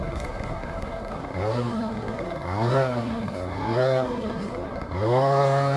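Two-stroke 50 cc engine of a tuned Yamaha Aerox scooter with a Malossi kit, revved in three short blips that each rise and fall in pitch. About five seconds in, the revs climb and then hold at a steady high pitch.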